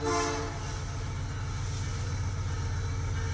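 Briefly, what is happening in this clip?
Diesel-electric freight locomotive approaching and drawing level, sounding its multi-tone horn in short blasts.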